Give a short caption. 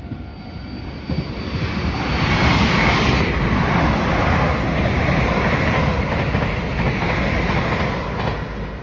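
Meitetsu electric train passing close by, its wheels clattering over the rail joints and its running gear rumbling.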